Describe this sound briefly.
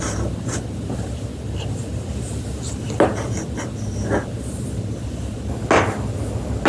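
Chalk writing on a child's toy chalkboard: quiet scratching of the chalk, with several sharp taps as the digits are written.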